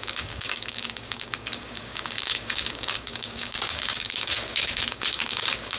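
Small clear plastic sticker wrapper crinkled and torn open by hand: a dense, uneven run of sharp crackles.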